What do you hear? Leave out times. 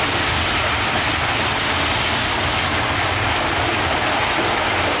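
Meat sizzling steadily in hot oil in a large kazan as it browns for plov, stirred now and then with a long metal skimmer. A low steady hum runs underneath.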